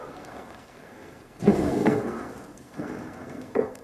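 Old wooden kitchen drawer being pulled open on its runners: a scraping slide about one and a half seconds in that lasts about a second, a lighter rub after it, and a short knock near the end.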